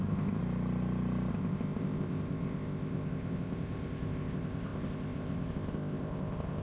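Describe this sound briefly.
Steady engine drone and road noise heard from inside a moving vehicle.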